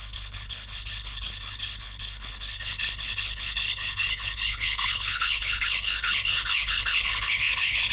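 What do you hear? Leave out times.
Santoku knife with a VG-10 core steel being stroked rapidly back and forth on a coarse 180-grit whetstone, a continuous scraping rasp as the chipped edge is ground out.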